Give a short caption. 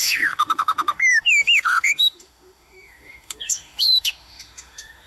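White-rumped shama (murai batu) singing.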